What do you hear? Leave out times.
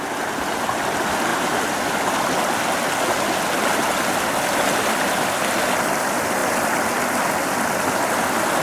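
Shallow rocky river rushing over stones and through riffles: a steady, even rush of flowing water.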